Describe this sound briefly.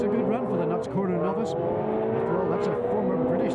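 Several rallycross cars' engines revving hard, their notes rising and dropping with gear changes and overlapping one another.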